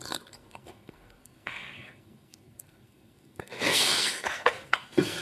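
A person sipping from a cup, then a loud breathy exhale about four seconds in, followed by a few small clicks and a short vocal sound near the end.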